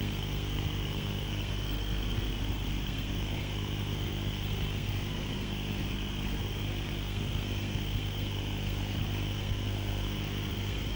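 A steady low hum with a constant hiss over it, unchanging throughout, and a couple of faint knocks about seven and a half and nine and a half seconds in.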